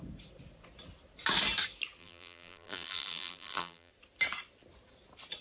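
Stainless steel bowl and spoon clinking and clattering against a stainless steel plate: a loud clatter about one and a half seconds in, a cluster of clinks around three seconds, and a sharp single clink near four and a half seconds.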